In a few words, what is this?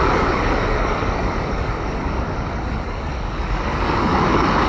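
sea waves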